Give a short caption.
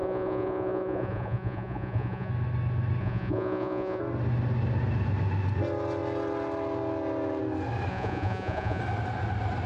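Railroad grade-crossing bell ringing steadily.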